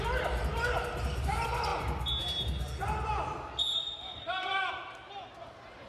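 A basketball being dribbled on a hardwood arena court, with voices over it.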